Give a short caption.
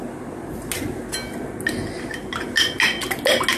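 Metal spoon clinking against a ceramic plate while an egg is beaten into a batter: a few scattered clinks.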